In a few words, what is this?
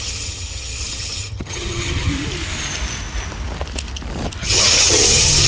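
ambience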